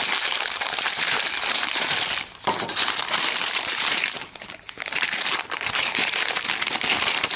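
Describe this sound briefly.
Thin plastic Happy Meal toy bag crinkling and rustling in the hands as it is torn open and the toy pulled out.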